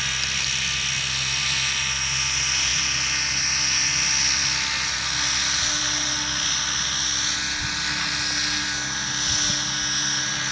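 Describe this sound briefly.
Large nitro RC trick helicopter flying, its engine and rotors making a steady high-pitched whine.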